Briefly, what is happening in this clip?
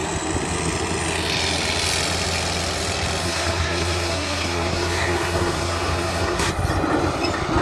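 Crawler bulldozer working steadily, its diesel engine running under load with the clatter of its steel tracks as it pushes its blade through brush.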